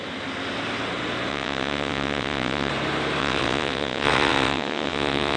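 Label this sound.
tractor engine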